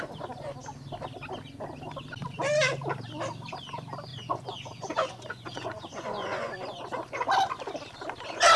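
A flock of chickens clucking and calling while feeding, among many short taps of beaks pecking at the feed trough. Two louder calls stand out, one about two and a half seconds in and the loudest about eight and a half seconds in.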